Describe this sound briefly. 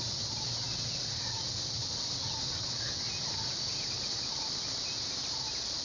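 Steady high-pitched drone of forest insects.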